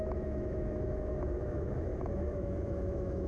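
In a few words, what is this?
e-bike motor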